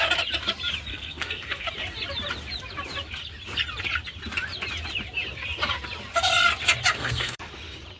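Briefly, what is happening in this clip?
A flock of desi chickens clucking as they feed: many short, overlapping calls.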